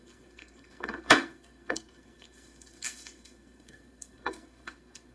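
Close-miked handling of a leaf wrap and table things: scattered small clicks and light rustles. One sharp click about a second in is the loudest.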